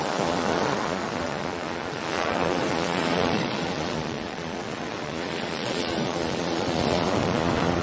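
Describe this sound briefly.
Rough sea surf breaking on a sandy beach.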